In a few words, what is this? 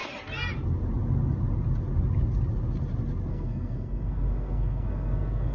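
car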